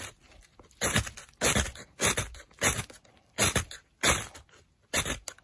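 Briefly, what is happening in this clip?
Knife spine scraped hard down a ferrocerium rod into a pile of wood shavings.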